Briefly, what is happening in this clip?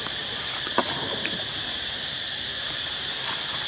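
Insects, crickets or cicadas, droning steadily in a high even pitch.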